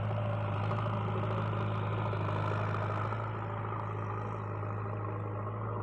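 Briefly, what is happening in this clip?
JCB backhoe loader's diesel engine running steadily as the machine pushes loose soil with its front loader bucket.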